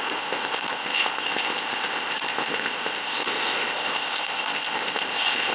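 Wood burning in a small woodgas camp stove, crackling with sharp, irregular pops and snaps over a faint hiss; the two loudest snaps come about three and four and a half seconds in.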